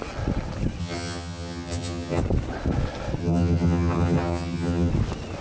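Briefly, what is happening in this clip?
Electric mountain bike riding over forest singletrack: wind rushing over the microphone and tyres rolling on dirt and dead leaves, with frequent sharp clicks and rattles from the bike over roots and bumps.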